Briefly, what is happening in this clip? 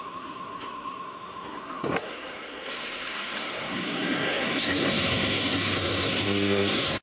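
A few sharp wooden knocks.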